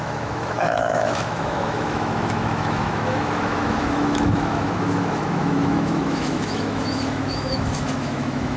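Gray wolf growling low in drawn-out stretches during a face-to-face standoff with another wolf, with a brief higher-pitched call about half a second in.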